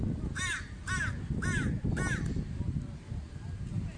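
A crow cawing four times in quick succession, the calls about half a second apart.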